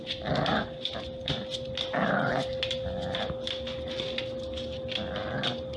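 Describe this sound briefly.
A puppy growling in four short, rough growls, with scattered sharp taps and a faint steady hum underneath.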